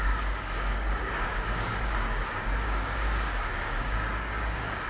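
Tour boat motoring slowly: a steady low engine rumble mixed with wind noise on the microphone.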